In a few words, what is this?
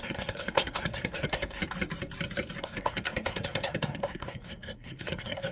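fork whisking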